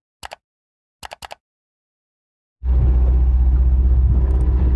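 A few short clicks in silence, then about three seconds in a boat's motor starts being heard running steadily, with a deep rumble of wind on the microphone.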